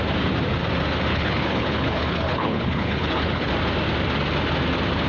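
Diesel engine of a light box truck running as it creeps up onto a ferry's loading ramp, over a steady, dense rumble of heavy vehicles and machinery.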